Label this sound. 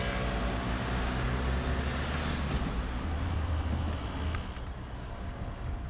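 traffic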